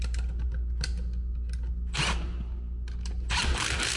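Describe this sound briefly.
Scattered clicks and knocks of an ECM blower motor, its metal mounting bracket and hand tools being handled.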